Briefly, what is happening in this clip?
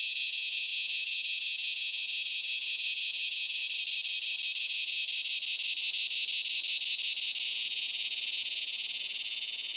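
Razor grinder cicada (Henicopsaltria eydouxii) calling.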